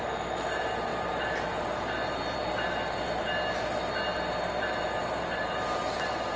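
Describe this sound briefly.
NJ Transit PL42AC diesel locomotive 4028 and its multilevel coaches pulling out of a station, the diesel running and the cars rolling past at low speed.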